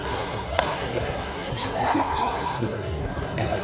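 Pickleball rally in a gym: sharp, echoing pops of paddles hitting the plastic ball, about a second in and again near the end, over the hall's background of voices.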